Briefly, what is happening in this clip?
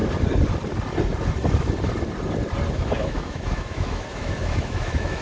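A boat engine running steadily under heavy wind rumble on the microphone.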